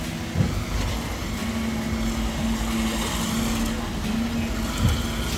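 Diesel engine of a concrete mixer truck running steadily during the pour, with two short thumps, about half a second in and near the end.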